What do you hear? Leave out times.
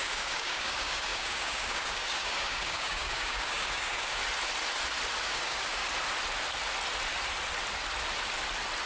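Steady rushing water, a continuous even hiss that swells gently a few times.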